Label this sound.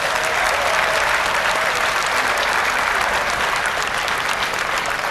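applause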